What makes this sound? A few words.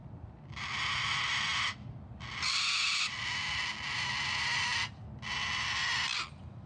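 animal call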